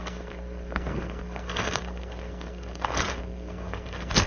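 Thin Bible pages being leafed through, rustling in three short swishes, the last and sharpest near the end, with small handling taps between.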